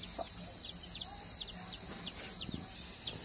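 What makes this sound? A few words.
chicken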